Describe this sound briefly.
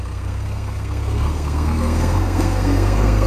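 Diesel engines of a farm tractor and a JCB 3DX backhoe loader running steadily.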